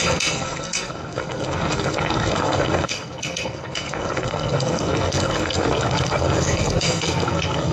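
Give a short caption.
A pot of chana dal and chicken simmering with a steady bubbling, while a metal fork clinks and scrapes against the pot a few times as boiled chicken pieces are lifted out.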